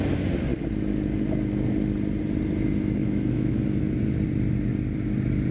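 Motorcycle engine running steadily at low revs: a 2006 Honda CBR600RR's inline-four, the bike rolling slowly in low gear.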